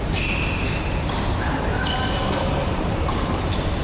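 Tennis being played on a hard court: a few sharp knocks of the ball off rackets and the court surface, spaced about a second or more apart, with a few short high squeaks, over a steady low rumble.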